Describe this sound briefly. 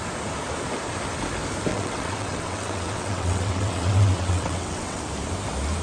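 Off-road vehicle driving, a steady rush of road and wind noise with a low engine drone that swells and fades several times.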